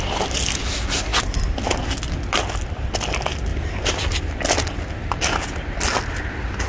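Footsteps crunching on loose gravel, an irregular series of short crunches about two a second, over a low steady rumble.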